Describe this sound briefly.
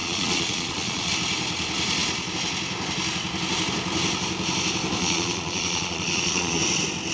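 Construction-site machinery: an engine runs steadily.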